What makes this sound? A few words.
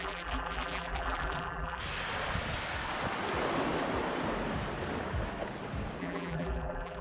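ocean waves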